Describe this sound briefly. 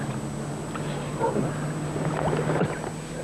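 Handling of a freshly caught roach and the fishing tackle.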